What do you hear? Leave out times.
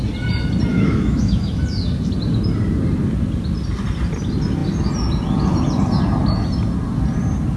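Outdoor ambience.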